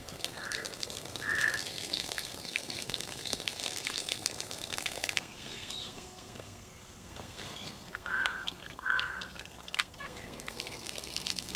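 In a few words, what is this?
crow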